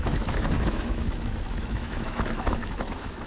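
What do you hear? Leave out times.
Santa Cruz Bronson full-suspension mountain bike ridden along a dirt trail: tyres running over dirt, and chain and frame rattling and clicking over bumps.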